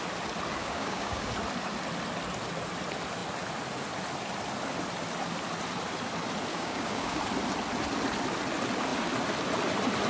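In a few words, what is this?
creek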